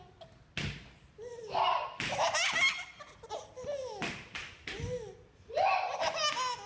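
A baby laughing in repeated bouts, short high-pitched peals with brief pauses between them.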